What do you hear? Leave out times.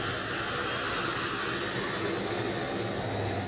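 MiG-21UM trainer's turbojet engine running at taxi power as the jet taxis past: steady jet noise with a high whine.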